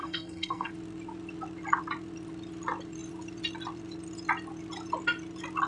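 Water dripping and splashing in small, irregular drops and splashes over a steady low hum.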